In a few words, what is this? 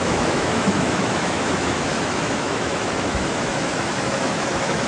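ocean waves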